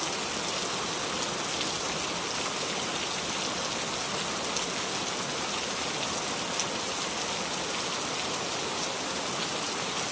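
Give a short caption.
Steady rain falling: an even hiss with scattered small drop ticks.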